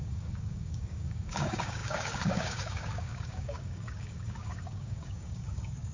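Water splashing as macaques swim in a pool. A burst of splashes comes about one and a half seconds in, then softer trickling and lapping.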